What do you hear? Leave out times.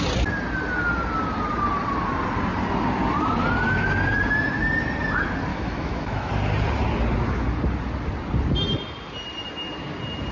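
Fire engine engines running steadily.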